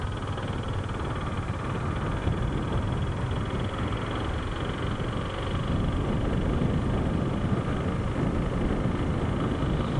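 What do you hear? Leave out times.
Motorcycle riding at road speed: its engine runs steadily under a heavy low rumble of wind on the microphone.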